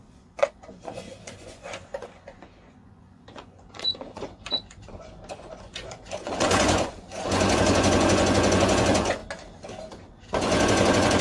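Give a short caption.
Sewing machine stitching in three short runs.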